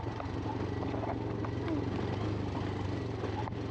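Motorbike engine running steadily at low revs on a rough dirt track, with scattered small clicks and rattles and one sharper click about three and a half seconds in.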